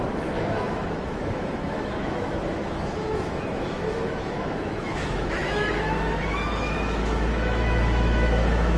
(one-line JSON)
{"title": "rue pietonne saint ferreol marseille", "description": "enregistré sur nagra ares bb le 07 fevrier 2010", "latitude": "43.30", "longitude": "5.38", "altitude": "20", "timezone": "Europe/Berlin"}